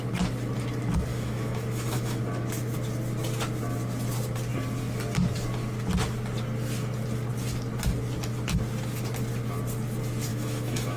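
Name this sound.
card pack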